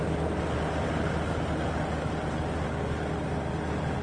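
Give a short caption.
John Deere 3020 tractor running under load, driving a John Deere 9501 pull-type combine whose threshing machinery runs steadily alongside the engine.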